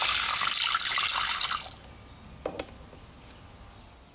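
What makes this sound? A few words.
water pouring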